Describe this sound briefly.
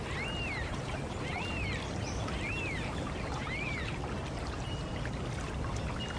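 Several wild birds calling.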